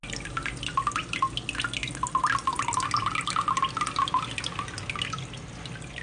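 A homemade mini water pump, built from a drink-bottle cap and a small motor run on a single AA battery, spraying water that splashes and drips back into a plastic basin. The splashing is busy at first and thins out in the second half, over a steady low hum.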